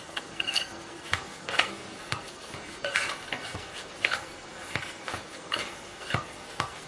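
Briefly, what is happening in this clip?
Pink plastic dough scraper knocking and scraping against a glass mixing bowl while mixing flour and water into a shaggy bread dough.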